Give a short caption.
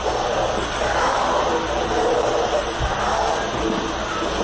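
Steel spoon stirring thin kadhi batter in a metal kadai over a gas burner on full flame: a steady rushing noise, with a few faint taps of the spoon against the pan.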